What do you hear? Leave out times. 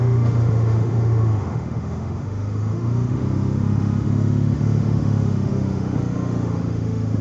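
Homemade 250cc ATV's engine running as it is driven, revving up and falling back several times.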